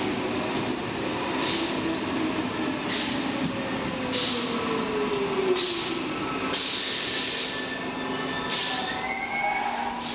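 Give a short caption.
Stockholm Metro C14 train pulling in and braking to a stop. A tone slides down in pitch as it slows.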